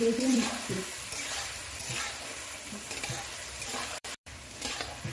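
Sliced onions sizzling as they fry in hot mustard oil and ghee in an aluminium kadai, stirred with a metal spatula that scrapes the pan in repeated strokes. The sound drops out for a moment about four seconds in.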